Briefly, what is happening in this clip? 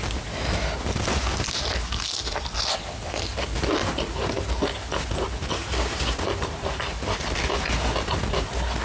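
Close-miked chewing and crunching of rice, fried salted fish and raw vegetables eaten by hand, with a steady run of wet mouth clicks and crisp crunches.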